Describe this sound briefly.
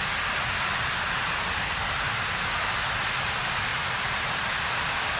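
Ryumon Falls pouring steadily into its plunge pool: an even, unbroken rush of falling water.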